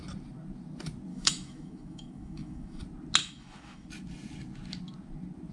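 Carving knife cutting and scoring into a wooden carving: short, sharp snicks, scattered and uneven, the two loudest about a second and a half and three and a third seconds in.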